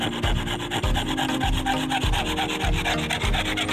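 Small hand saw, cut down from a broken logging-saw blade, sawing back and forth through a clamped piece of wood with a steady rasp; its teeth are not yet set.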